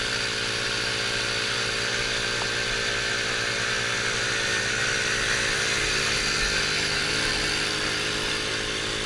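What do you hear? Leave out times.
Small single-cylinder engine of a 110cc quad running under way on a gravel road, heard from the rider's helmet.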